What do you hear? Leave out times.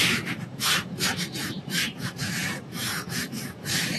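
Fine round watercolour brush stroking on textured watercolour paper: a faint, irregular run of short brushing strokes.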